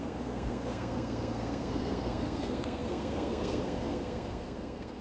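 A vehicle running, a steady low engine note under tyre and road noise, fading near the end.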